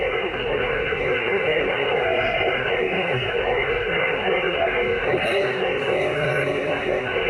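Xiegu G90 shortwave transceiver receiving 20-metre upper sideband on 14.165 MHz with no station on frequency: a steady, thin hiss of band noise, cut off sharply above and below like a telephone line.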